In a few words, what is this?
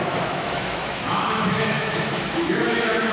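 PA announcer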